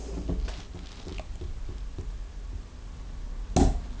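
Cork being eased out of a champagne-style bottle of oude gueuze lambic: faint small creaks and clicks of the cork turning, then a single short pop near the end as it comes free, with not too much pressure behind it.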